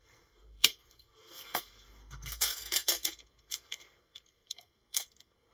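Victorinox Ranger 78 pocket knife being handled, its tools clicking and snapping: one sharp snap about a second in, a quick run of clicks in the middle, then a few single clicks.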